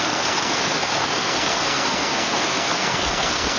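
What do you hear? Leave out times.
Water tumbling steadily down a stacked-boulder garden waterfall and splashing into the pool at its foot: a constant, unchanging rush.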